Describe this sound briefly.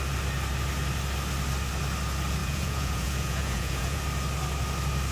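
Heavy engine running at a steady drone with a steady high whine over it, driving the compressed air that forces water up a new tubewell, mixed with the rush of the high-pressure jet of muddy water gushing from the bore pipe.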